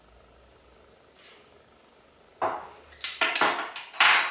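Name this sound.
measuring spoons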